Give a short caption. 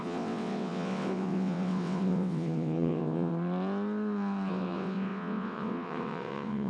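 Classic rally cars, among them a Lancia Fulvia coupé and a Mini Cooper, driven hard one after another: engines revving high, pitch climbing and dropping with each gear change and lift-off, with tyre noise in the corners.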